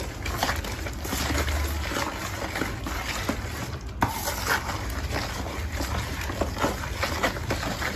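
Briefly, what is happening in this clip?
Wooden stick stirring a foamy homemade liquid-soap mixture in a plastic basin: continuous wet swishing made of many quick small strokes.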